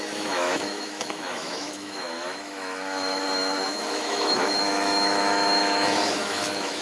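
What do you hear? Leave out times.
Vacuum cleaner running through a narrow crevice tool worked over carpet: the motor's hum and whine slide up and down in pitch as the nozzle is pressed into the pile and lifted, over a thin steady high whistle. A few short noisy bursts stand out as crunchy dirt is sucked up the tool.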